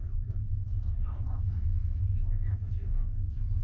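Steady low rumble of a passenger train carriage's interior on the Enterprise, with faint voices underneath.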